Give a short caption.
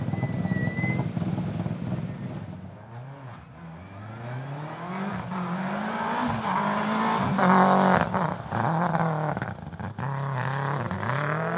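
Toyota Celica GT-4 ST165 Group A rally car's turbocharged four-cylinder engine, first running steadily at low revs.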